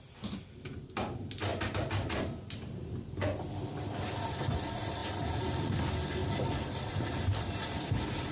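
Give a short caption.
Clicks as the programme dial and buttons of an Electra 17054E (re-branded Hotpoint) washing machine are set.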